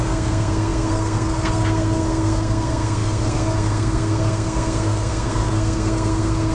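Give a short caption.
A Bizon combine harvester running: a steady low engine drone with a whine from its drives.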